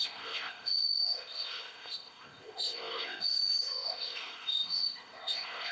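Young children's voices and cries at a playground, in short rising and falling calls about once a second, mixed with brief high squeaks.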